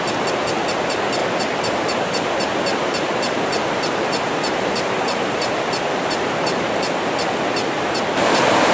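Steady rushing of a river or stream. Over it, a rapid run of thin, high ticks goes on, about five a second at first and then slowing, and stops about eight seconds in. The water gets louder at that point.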